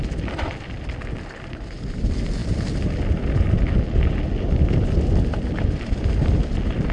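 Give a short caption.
Wind buffeting a GoPro's microphone as a mountain bike speeds down a dirt forest trail, mixed with tyre rumble over packed earth and fallen leaves.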